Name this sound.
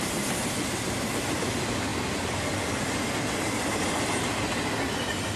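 freight train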